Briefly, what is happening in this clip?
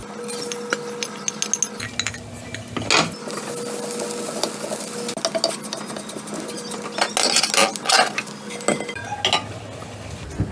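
Chopped ginger, garlic, peppercorns and cumin seeds frying in a pan, sizzling while a wooden spoon stirs and knocks against the pan.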